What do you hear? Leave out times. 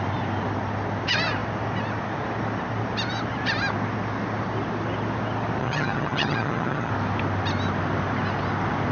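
Birds calling.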